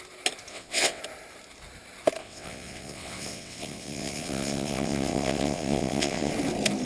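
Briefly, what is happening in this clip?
Corratec mountain bike riding down a dirt forest singletrack.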